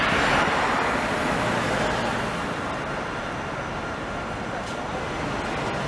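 Alstom Citadis tram rolling past at close range: a steady rush of wheel and running noise that is loudest about half a second in and then eases, with road traffic in the background.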